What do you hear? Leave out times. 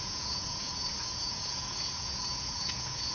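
Steady high-pitched chorus of insects.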